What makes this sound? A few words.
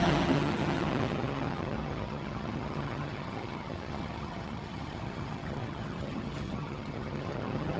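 ocean waves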